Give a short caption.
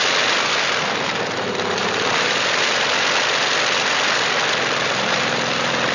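Shvetsov ASh-62 nine-cylinder air-cooled radial aero engine running steadily on a test stand with no propeller fitted.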